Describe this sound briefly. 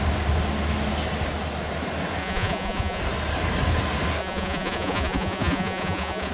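Norfolk Southern GE Dash 9-40CW diesel locomotive, with a Union Pacific unit trailing, rolling slowly past with a steady, deep engine rumble and the rolling noise of the wheels on the rails.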